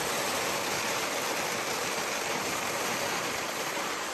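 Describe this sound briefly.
A great mass of glass marbles pouring and rolling down a water-covered slide in a dense, continuous clatter mixed with running water.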